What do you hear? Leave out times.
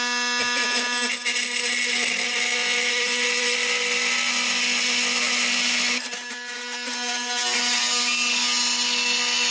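Oscillating multi-tool with a metal-cutting blade buzzing steadily as it cuts through thick nails in a wooden window frame.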